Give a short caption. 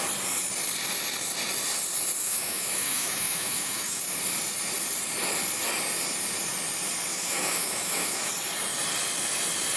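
Gas torch hissing steadily as it heats seized, rusted exhaust manifold studs to free them.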